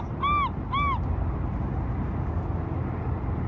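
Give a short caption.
Crows cawing in runs of evenly spaced, arched calls.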